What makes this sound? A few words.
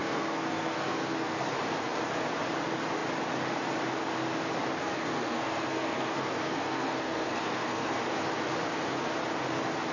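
V8 engine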